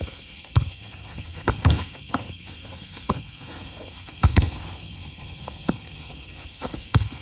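Sharp thuds at irregular intervals, about one to two a second, the loudest about halfway through: a ball slapped by hand and bouncing off the board in a boardball rally. Behind them runs a steady high chirring of crickets.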